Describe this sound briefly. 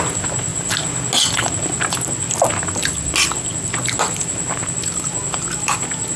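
Close-miked, wet mouth sounds of someone eating Maggi instant noodles: scattered chewing clicks.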